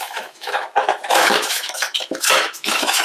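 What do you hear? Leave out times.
Foil trading-card packs and plastic wrapping being torn open and crinkled, with cards handled.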